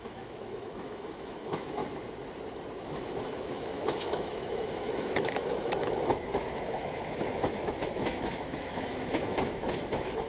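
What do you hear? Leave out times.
A train of three coupled EN57 electric multiple units passes close by, its wheels clacking irregularly over rail joints above a steady running rumble.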